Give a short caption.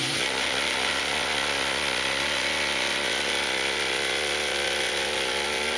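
BMW 700 RS's air-cooled flat-twin engine, heard from the cockpit, pulling uphill. The revs sag slowly.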